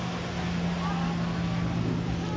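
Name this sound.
motorboat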